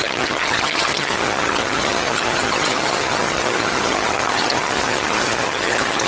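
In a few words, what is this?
ambient noise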